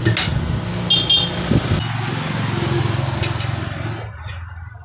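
A motor vehicle's engine rumbling, fading away about four seconds in, with a few sharp metallic clinks of steel tire levers against the wheel rim, a ringing pair about a second in.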